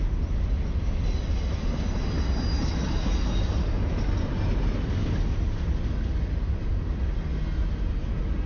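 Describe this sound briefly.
Manifest freight train cars rolling past at close range: a steady rumble of steel wheels on rail.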